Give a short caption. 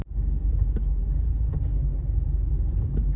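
Steady low rumble of a car in slow traffic, heard from inside the cabin, with scattered faint clicks.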